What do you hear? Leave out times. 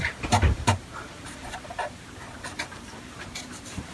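Marker drawing on a wooden counter panel.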